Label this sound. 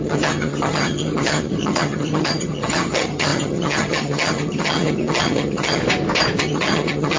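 treadle hammer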